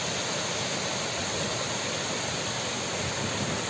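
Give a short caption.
Mountain waterfall cascading over rocks: a steady rush of water.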